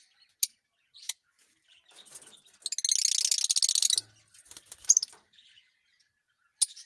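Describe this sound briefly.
A flock of Fischer's lovebirds calling.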